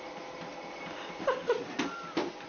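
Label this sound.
treadmill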